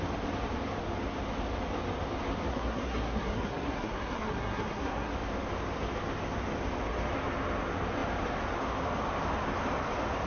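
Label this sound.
jet engine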